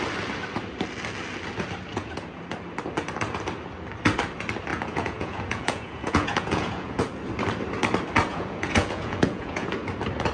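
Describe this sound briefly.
Fireworks display: aerial shells bursting.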